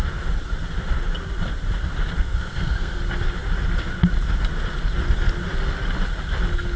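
Wind buffeting the microphone as a steady low rumble, with one sharp knock a little over three and a half seconds in.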